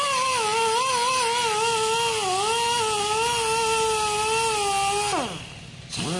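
A handheld rotary buffer with an abrasive disc whining steadily as it roughens the rubber of a truck inner tube, its pitch wavering as the disc is pressed on; about five seconds in it is let off and winds down, then spins back up a second later.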